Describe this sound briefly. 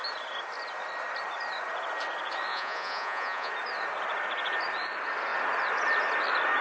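Boeing 767-300 freighter's jet engines on final approach: a steady rushing roar with a thin steady whine, slowly growing louder as the aircraft nears. Birds chirp throughout.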